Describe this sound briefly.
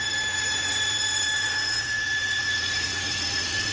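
Sliding table saw running at speed, a steady hum with a steady high whine, as a wooden offcut is fed past the blade.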